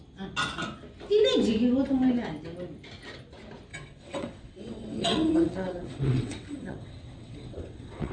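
People talking quietly in short bursts, with a few light clicks and clinks between the phrases.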